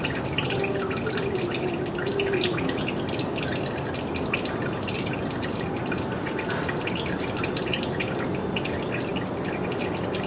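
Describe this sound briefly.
Automatic transmission fluid draining from the pan of a Mercedes 722.6 automatic gearbox, falling in a thin stream and dripping in a steady, irregular patter.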